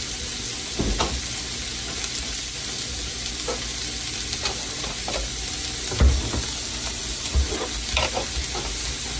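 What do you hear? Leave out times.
Wire potato masher working boiled potatoes in a bowl.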